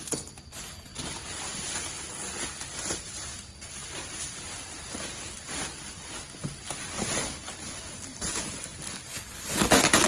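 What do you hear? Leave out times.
Plastic wrapping crinkling and crackling as a parcel is unwrapped by hand, in irregular sharp snaps and rustles.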